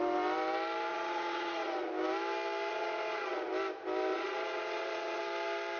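Train whistle sounding one long blast of several tones at once. It sags a little in pitch about one and a half seconds in, breaks off for an instant just after four seconds, then sounds again at once.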